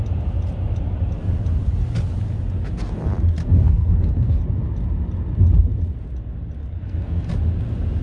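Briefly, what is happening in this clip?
Road noise inside a moving car at highway speed: a steady low rumble of tyres and engine, with a few short thumps along the way.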